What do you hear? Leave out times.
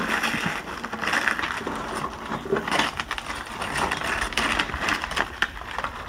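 Gift-wrapping paper being torn and crinkled by hand as a present is unwrapped: a run of quick, scratchy rustles and rips.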